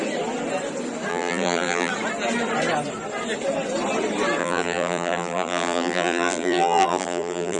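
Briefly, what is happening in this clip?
Many people talking at once in overlapping chatter, a small crowd close around, with no single voice standing out.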